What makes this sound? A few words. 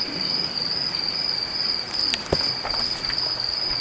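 cricket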